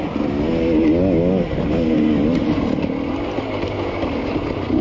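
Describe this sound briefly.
KTM enduro dirt bike engine under the rider, held at high revs that rise and fall slightly.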